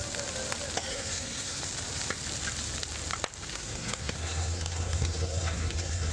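Taco meat and whole onions sizzling on a round steel street-taco griddle, with metal spatulas clicking and scraping on the steel as the meat is chopped and turned. A low hum comes in about halfway through.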